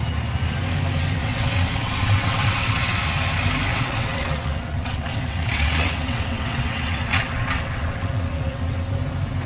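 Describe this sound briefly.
Caterpillar excavator's diesel engine running steadily with a low drone while the machine works its boom.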